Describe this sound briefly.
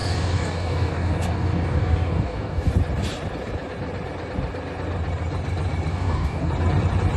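2007 Hino FS 700 truck's diesel engine running just after starting.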